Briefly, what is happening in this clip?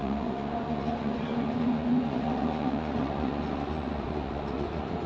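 Scania L94UB single-decker bus heard from inside the cabin, its rear-mounted 9-litre five-cylinder diesel pulling with a slowly rising note.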